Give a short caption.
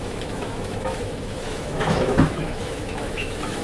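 Fried rice with butter, garlic and shrimp sizzling in a hot pan while it is stirred.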